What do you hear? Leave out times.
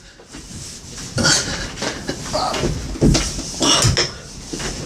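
Galvanised steel-tube bed frame clanking and knocking irregularly as a man hauls himself up onto it, with his strained grunts and heavy breaths.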